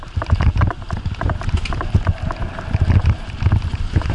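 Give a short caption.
Jostling noise of a moving action camera on a bumpy packed-snow trail.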